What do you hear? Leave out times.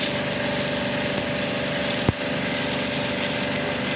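A machine's motor running steadily in the background, a hum whose pitch shifts several times.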